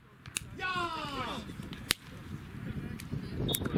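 A voice shouts once on an open football pitch, the call falling in pitch, and about a second later comes a single sharp crack, the loudest sound, like a ball being struck or a hand clap.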